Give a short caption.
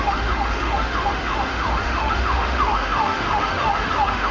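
Unmarked police cars' sirens.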